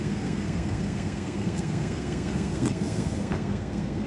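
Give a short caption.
Steady low rumble of road traffic.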